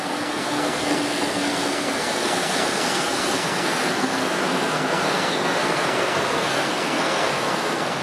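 Electric train running on the rails as it pulls out of the station, a steady rushing of wheels and running gear that grows a little louder about half a second in, with a faint steady hum from the train's motors.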